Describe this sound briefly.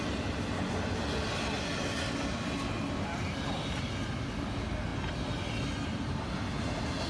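Double-stack intermodal freight train passing close by at speed.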